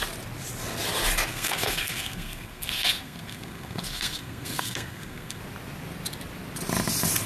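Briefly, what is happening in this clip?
A sheet of origami paper handled and folded by hand on a tabletop: faint rustling swishes as it slides and turns, with a few sharp crisp snaps as folds are pressed flat.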